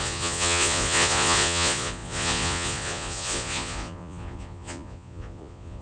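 Clear plastic bag crinkling as it is handled and opened, for about four seconds, then only faint rustles and ticks.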